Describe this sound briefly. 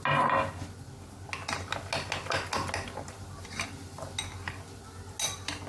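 Metal spoon and dishes clinking against each other while something is mixed in a bowl.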